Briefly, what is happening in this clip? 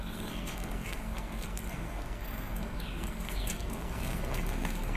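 Mouth sounds of eating ripe palmyra palm (tala) fruit: wet sucking, biting and chewing of the fibrous pulp, with many small smacks and clicks.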